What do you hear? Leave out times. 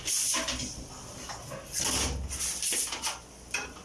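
Irregular small clicks, rustles and scrapes as a replacement dryer belt is threaded under the drum's support bracket and worked around the drum by hand.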